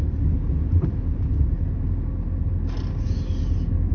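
Steady low rumble of a car's engine and road noise heard from inside the cabin while driving, with a brief hiss about three seconds in.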